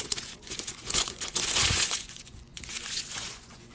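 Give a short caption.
Foil trading-card pack wrappers crinkling and tearing as packs are ripped open by hand. The sound comes in repeated bursts.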